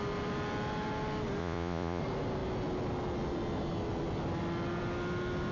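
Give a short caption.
BMW S1000RR's straight-piped inline-four engine running at high revs at sustained highway speed. Its pitch drifts gently up and down, under heavy wind rush.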